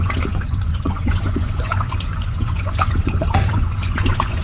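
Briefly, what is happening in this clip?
Water draining through a pipe with many small drips and ticks over a steady low pump hum.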